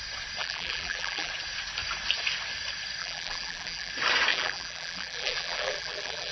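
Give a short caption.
Elephants drinking at a waterhole: water sloshing and dribbling as they draw it up in their trunks.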